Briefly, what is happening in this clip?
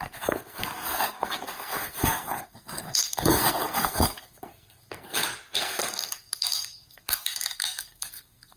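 Slime being handled by hand: four spells of squishing and clicking, with short silent gaps between them.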